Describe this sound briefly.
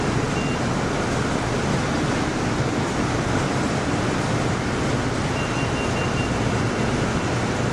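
Steady loud din of newspaper mailroom machinery.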